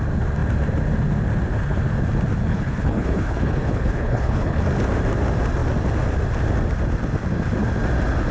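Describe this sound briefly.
Motorcycle engine running at road speed, with heavy wind noise on the microphone. The engine note rises and falls a few times as the revs change through the bends.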